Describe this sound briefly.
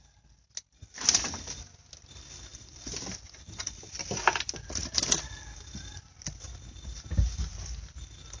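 Rustling and clattering of a collapsible mesh fish trap being shaken out, its catch of fish and shrimp dropping into a foam box in irregular bursts.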